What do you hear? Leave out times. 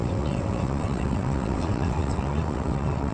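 Steady road and engine rumble of a moving car, heard from inside the cabin.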